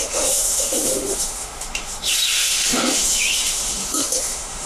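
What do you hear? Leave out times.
Small metal utensils clinking and scraping against a miniature aluminium pan in short, separate strokes.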